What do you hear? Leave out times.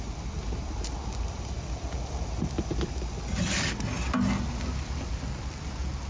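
Steady low roar of the gas burner in an Ooni Karu 12 pizza oven.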